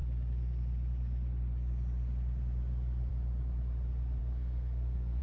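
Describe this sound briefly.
Steady low drone of a large engine running at a constant idle, a deep even hum that holds unchanged throughout.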